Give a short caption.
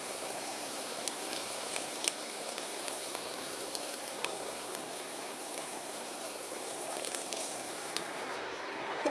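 Wood campfire crackling, with scattered sharp pops over a faint, steady outdoor hiss.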